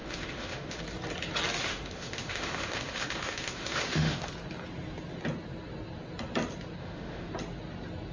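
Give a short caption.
A plastic bag of small potatoes crinkling and crackling as it is pulled open.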